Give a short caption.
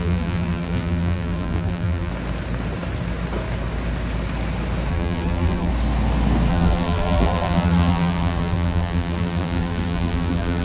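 Steady heavy rain falling on a camping tarp and the grass around it, with scattered drop clicks.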